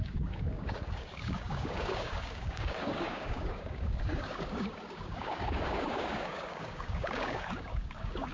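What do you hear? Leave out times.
Water sloshing and splashing against a small fishing boat on the sea, with wind buffeting the microphone.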